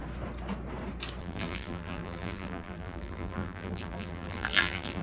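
A person biting into and chewing a lettuce-wrapped vegan protein burger: faint, scattered wet mouth sounds, with one sharper, louder click about three-quarters of the way through.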